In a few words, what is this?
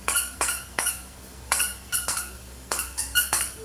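dog claws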